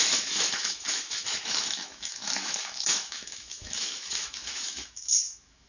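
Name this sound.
plastic packaging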